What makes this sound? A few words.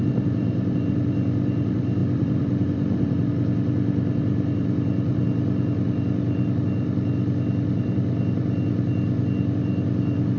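engine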